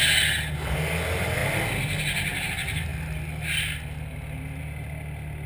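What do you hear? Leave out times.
Cummins turbo-diesel dually pickup idling steadily, heard from on its hood.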